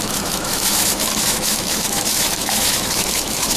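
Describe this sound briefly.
Wet, crackly squishing of plastic-gloved hands rubbing a garlic and chili marinade into the meat of a butterflied suckling pig, going on steadily, with a faint low hum underneath.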